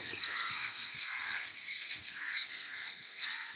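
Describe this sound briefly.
A flock of crows calling harshly in a dense, nonstop chorus as they mob an owl.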